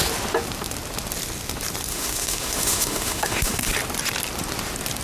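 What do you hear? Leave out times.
Small campfire crackling.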